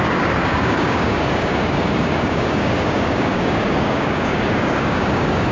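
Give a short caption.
Steady rush of ocean surf with wind.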